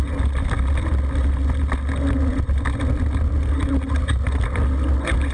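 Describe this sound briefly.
Wind buffeting the microphone and tyre and trail noise as a mountain bike rides fast down a dirt forest trail, a loud, steady rumble.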